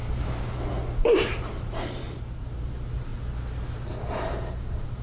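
A short, sharp breath about a second in, then fainter breaths, from a child doing pushups, over a steady low hum.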